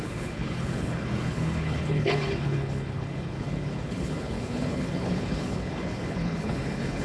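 Steady low hum of street traffic and engines, with one short car-horn toot about two seconds in.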